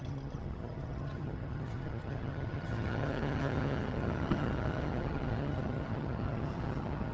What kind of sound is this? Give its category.
Sound effects > Human sounds and actions